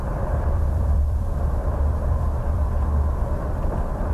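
Steady low rumble of engine and road noise inside the cab of a bus cruising along a highway.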